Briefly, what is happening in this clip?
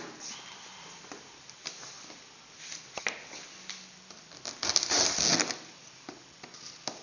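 Knife blade slitting the packing tape on a cardboard box: irregular bursts of scraping and rasping against the cardboard.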